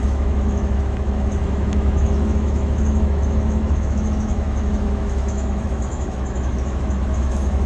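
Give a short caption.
Scania OmniCity bus heard from inside the passenger saloon: its rear-mounted 9-litre five-cylinder diesel running under way, a steady low drone with road noise.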